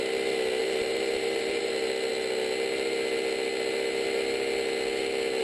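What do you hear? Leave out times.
Electric drill with a masonry bit boring into a concrete wall top, running steadily and loudly.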